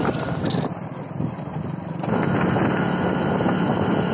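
Motorcycle running along a road with wind buffeting the microphone; it goes quieter for about a second, then picks up again.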